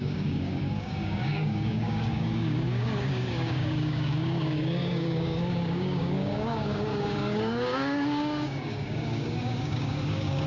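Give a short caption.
Engines of several off-road race cars running around a dirt circuit, overlapping, their pitch rising and falling as they accelerate and lift off.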